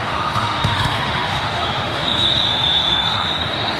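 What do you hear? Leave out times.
Echoing background din of a large hall full of volleyball courts: many overlapping voices and shouts, with scattered sharp knocks of balls being hit and bouncing. Short high whistle-like tones sound a few times.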